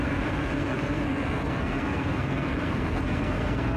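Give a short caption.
Diesel engine of a Grove mobile crane running steadily, a low even hum, as the crane holds a lifted walkway section.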